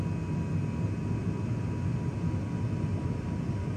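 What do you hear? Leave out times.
Airliner cabin noise during the descent to landing: a steady low drone of the engines and rushing air, heard from inside the cabin, with a thin steady whine above it.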